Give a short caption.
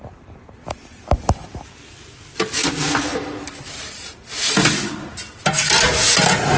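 Handling noises.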